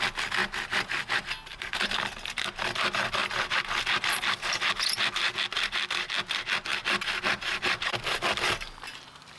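Camp hand saw cutting through a fallen log, quick even back-and-forth strokes that stop about eight and a half seconds in.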